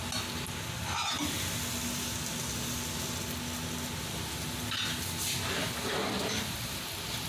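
Light kitchen handling as a stuffed pita pocket is set into a nonstick frying pan and pressed down by hand with a spoon: a small click, then brief knocks and scrapes on the pan about a second in, at about five seconds, and a longer scrape around six seconds.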